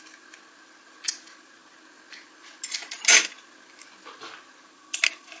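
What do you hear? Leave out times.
Small clicks and knocks of a clear acrylic controller case being handled, screwed together and fitted onto the aluminium frame of a CNC router.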